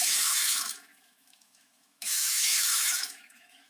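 Water from a kitchen tap fitted with a Zanjia induction sensor attachment running in two short spells of about a second each: the flow switches on suddenly as a hand passes under the sensor and stops again shortly after.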